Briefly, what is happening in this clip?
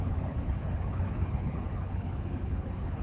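A car engine idling: a steady low hum that does not change.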